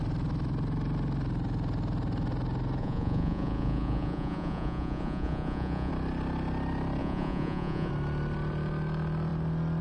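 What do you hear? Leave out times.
ATV engine running under way.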